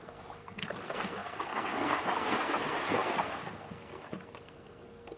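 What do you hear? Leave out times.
Water splashing around a snorkeller swimming and diving beside a yacht.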